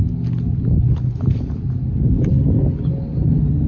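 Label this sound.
riding mower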